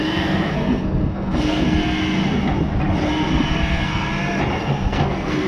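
Tigercat 234 log loader's diesel engine running steadily, with hydraulic whine that shifts in pitch as the boom swings and lowers the grapple.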